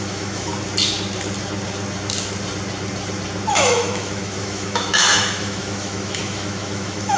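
Baby macaque giving short whimpering cries that fall in pitch, about three and a half seconds in and again near the end, mixed with the crackle of a plastic jelly cup being handled and its lid peeled open, loudest about halfway through.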